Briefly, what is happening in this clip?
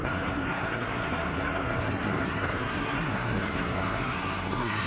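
Boeing 747-400 freighter rolling out on the runway after touchdown.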